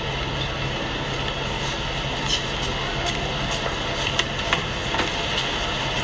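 Steady street background noise with a low hum, broken by a few light clicks between about two and five seconds in.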